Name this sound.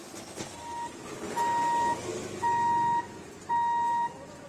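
level crossing buzzer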